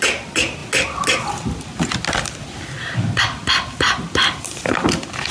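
A woman sounding out the unvoiced phonics sounds /k/ for the letter c and then /p/ for the letter p, each as a short breathy puff repeated about three times a second.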